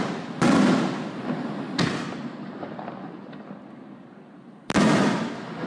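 Aerial firework shells bursting: five sharp booms, at the start, about half a second in, about one and a half seconds in, about four and a half seconds in and just before the end. Each trails off in a long rolling echo.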